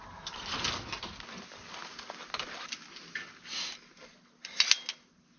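Staple gun being handled and worked against chicken wire: rustling and scraping with scattered light clicks, then one sharp snap about four and a half seconds in.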